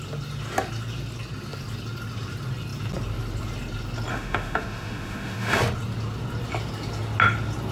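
A few light knocks and one sharper clack near the end as a stone mortar and a plate are handled on a table. A steady low hum runs underneath.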